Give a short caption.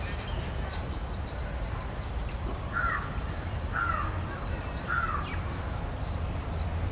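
Natural outdoor ambience.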